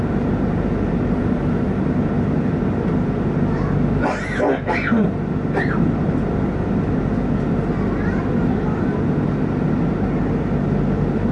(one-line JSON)
{"description": "Barcelona, Metrofahrt von Liceu nach Sants Estacio, 21.10.2009", "latitude": "41.38", "longitude": "2.17", "altitude": "17", "timezone": "Europe/Berlin"}